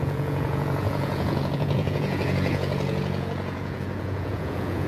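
An engine running steadily at idle: a low, even hum.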